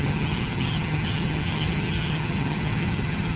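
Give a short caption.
Greaves 10 HP engine of a BCS three-wheel reaper binder running steadily as the machine cuts wheat.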